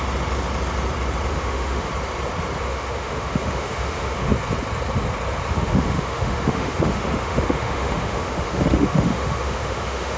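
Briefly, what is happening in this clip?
JNR DE10 diesel-hydraulic locomotive's V12 diesel engine idling with a steady low hum.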